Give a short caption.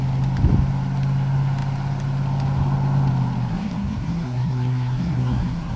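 A vehicle engine drones steadily at an even pitch.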